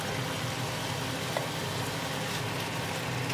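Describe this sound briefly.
Steady rain falling on a wet car park.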